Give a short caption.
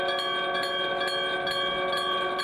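Iron electric gong bell of a railway level crossing ringing continuously, its hammer striking rapidly and evenly to give several overlapping ringing tones, signalling that the crossing is active for an approaching train.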